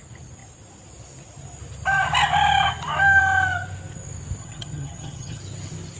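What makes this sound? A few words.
rooster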